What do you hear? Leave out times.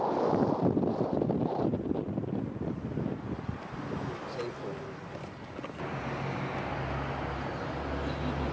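Motor vehicle noise.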